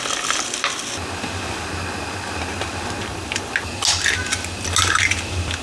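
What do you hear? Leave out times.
Cooking sounds: a utensil stirring and scraping in cookware, with scattered sharp clinks.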